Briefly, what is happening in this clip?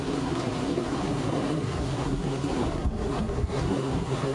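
Steady low hum of running machinery, with wind gusting over the microphone.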